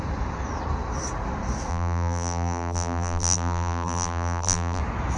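Pocketknife blade scraping and paring the freshly cut top of a cherimoya rootstock stump: faint, irregular short scratches over a low steady rumble.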